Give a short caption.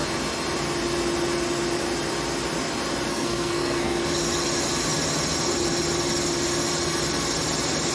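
Heavy CNC lathe running while it turns a steel roll shaft: a steady hum at one pitch.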